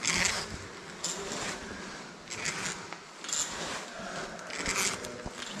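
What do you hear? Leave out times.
Caving rope zipping through a caver's ascenders with each step of a climb up a single rope.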